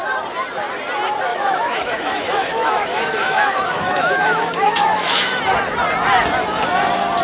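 Crowd chatter: many people talking at once, voices overlapping without any one standing out.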